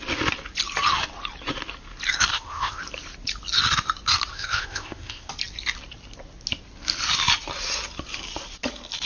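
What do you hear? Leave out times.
Close-miked crunching and chewing of coloured ice: teeth biting into and grinding hard ice pieces with crisp crackles, in repeated spells of louder crunching with short lulls between.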